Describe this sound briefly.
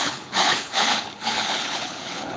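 Loaded logging truck skidding sideways on a dirt road.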